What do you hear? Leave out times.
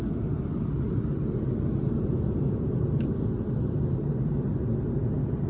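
Steady low rumble of a moving vehicle heard from inside, with no rise or fall in level.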